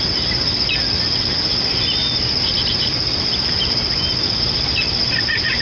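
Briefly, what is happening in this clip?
Steady high-pitched insect drone, with scattered bird chirps and whistles over it that come in small clusters several times.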